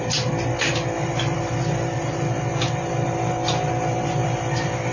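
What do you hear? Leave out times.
Chewing of sausage and noodles: scattered short clicks and smacks from mouth and fork.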